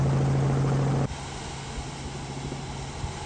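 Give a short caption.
Steady low drone of an aircraft's engine heard from on board.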